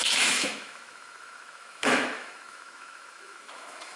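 Two short swishes about two seconds apart, the second one starting more sharply, each fading within about half a second, as lunch items are slid and set down on a wooden tabletop.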